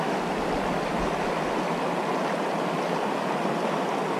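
Small mountain creek running: a steady, even rush of flowing water.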